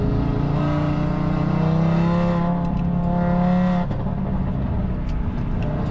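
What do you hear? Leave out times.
Audi RS3's turbocharged five-cylinder engine heard from inside the cabin.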